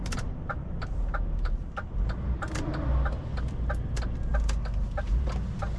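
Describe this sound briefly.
Heavy truck cab on the move: low diesel engine and road rumble.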